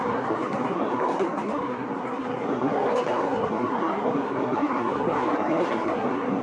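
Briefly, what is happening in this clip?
Indian Railways Janta Express passenger coach running at speed, heard from inside the coach by an open window: a steady rumble of wheels on the rails.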